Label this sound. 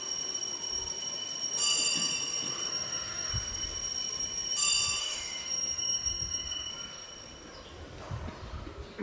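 bell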